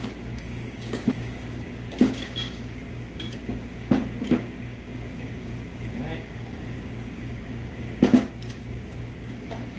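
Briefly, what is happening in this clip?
Steel and friction clutch plates from a 6L80 automatic transmission clutch pack clinking against each other and the drum as they are lifted out and set down.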